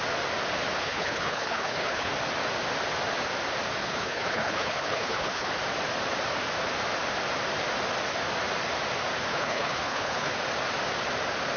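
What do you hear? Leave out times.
Heavy rain falling in a steady, even hiss, with no single drops standing out.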